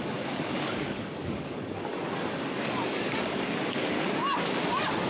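Ocean surf washing steadily, with wind on the microphone; brief faint voices near the end.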